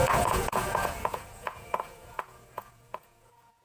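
Cleaver chopping garlic on a wooden board: a string of sharp knocks, several a second at first, then sparser and fainter until they stop a little after three seconds in.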